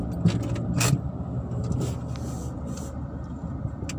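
Car engine idling, heard from inside the cabin as a steady low hum. A few sharp knocks or clicks come over it, the loudest about a second in.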